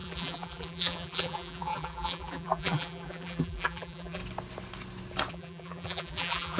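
Paper page of a hardcover comic book being flipped rapidly back and forth, giving soft scattered flaps and ticks of paper, over a faint steady hum.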